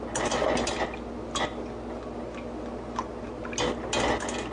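Metal whisk clicking and scraping against the sides of a small stainless saucepan of liquid being stirred, in a few short clusters of light clicks.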